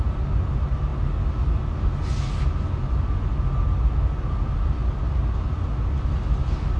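Steady low rumble and hum with no clear events, and a brief soft hiss about two seconds in.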